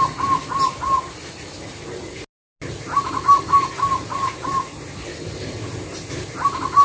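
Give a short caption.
A wild zebra dove (perkutut) singing: three phrases, each a quick run of about six soft, evenly spaced cooing notes.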